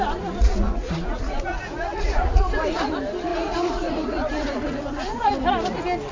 Sounds from the former slave market in 2004
Marrakesh, Morocco